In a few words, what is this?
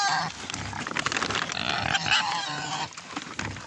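wild boar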